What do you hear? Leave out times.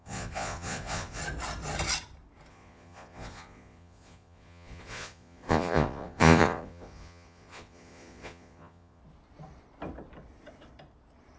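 Hand hacksaw cutting through a metal workpiece held in a bench vise.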